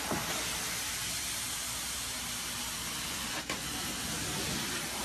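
Truck-mounted hot water extraction carpet-cleaning wand hissing steadily as it sprays hot water, around 230 to 240 degrees, into the carpet and sucks it back up, with a low steady hum beneath. A single sharp click comes about three and a half seconds in.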